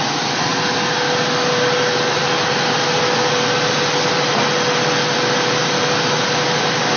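Fire engine running steadily beside the fire, a constant whir with one steady tone through it, likely its pump running.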